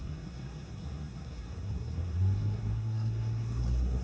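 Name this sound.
cricket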